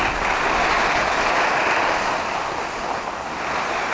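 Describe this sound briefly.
Snowboard sliding and scraping over packed snow.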